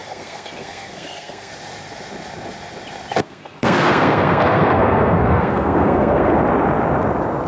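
Ultimate Pyro "Strange" large firecracker detonating with one loud blast a little under four seconds in, after a steady hiss and a short pop. The blast is followed by a dense noise that slowly fades over several seconds.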